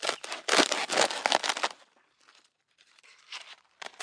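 A dried luffa gourd being cut and split open with a knife: its dry, papery skin and fibrous insides crackle and tear. There are two bouts, one of about a second and a half starting just after the beginning, and a shorter one near the end.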